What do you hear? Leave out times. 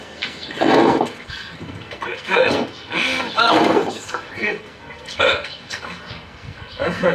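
Boys' voices in short, separate bursts of talk or vocal sounds.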